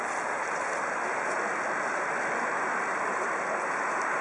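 Steady, even outdoor wash of distant road traffic and flowing river water, with no distinct events, growing slightly louder near the end.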